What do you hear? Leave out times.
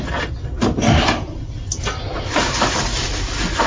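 Gloved hands fitting a diesel heater fuel pump's fuel pipes and hose clamps.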